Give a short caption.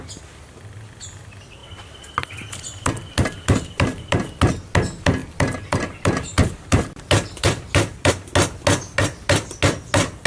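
Large kitchen knife chopping and mincing Proma fish flesh on a wooden chopping board: sharp knocks of the blade on the board.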